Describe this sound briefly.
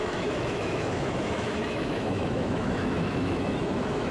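Double-stack intermodal well cars rolling past at speed: a loud, steady rumble and clatter of steel wheels on the rails, with a thin squeal from the wheels running under it.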